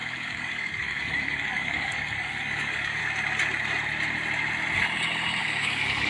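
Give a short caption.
VST Shakti MT 270 27 hp compact tractor's diesel engine running steadily under load while pulling a disc plough through dry soil.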